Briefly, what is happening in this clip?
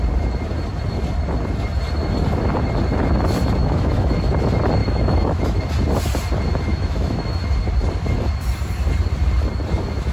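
Union Pacific diesel locomotives of a freight train passing close by, their engines rumbling deep with a thin steady high squeal over them.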